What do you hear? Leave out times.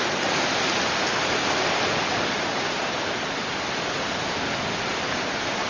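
Sea surf breaking on a sandy beach: a continuous rushing wash of waves that swells and eases.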